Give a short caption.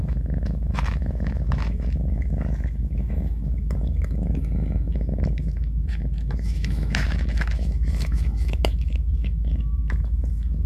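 Kittens crunching dry cat kibble, with a steady low purr underneath. Short sharp crunches come throughout.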